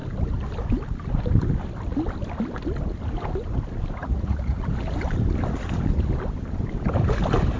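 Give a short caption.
Wind buffeting the microphone over lapping lake water.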